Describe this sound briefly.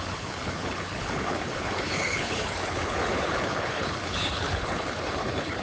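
Riding on a motor scooter: the small engine's steady hum under the rush of wind and road noise from the moving scooter.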